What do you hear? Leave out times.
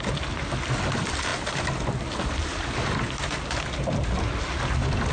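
Oars of a rowing eight splashing in the water as the crew rows past, with scattered short knocks and splashes over a steady low rumble.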